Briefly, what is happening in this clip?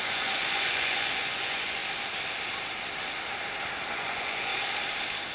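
Surf washing up a sandy beach.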